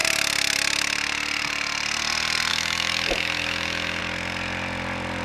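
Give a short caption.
Honda Rubicon 520 ATV's single-cylinder engine running under load as it churns through deep snow on Camso X4S rubber tracks, its pitch rising and falling with the throttle.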